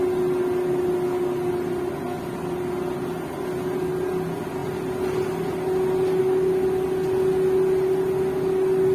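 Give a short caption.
Škoda 15Tr trolleybus heard from inside the cabin while driving: a steady electric whine with a lower hum and road rumble.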